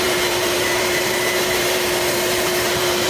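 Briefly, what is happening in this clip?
Shop vac running steadily, a constant pitched whine over the rush of air, as its hose nozzle sucks caked grass clippings and debris off an air conditioner's condenser coil fins.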